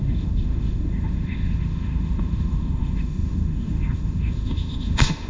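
Outdoor ambience: a steady low rumble, typical of wind on the microphone, with faint chirps from birds or insects. One sharp click about five seconds in.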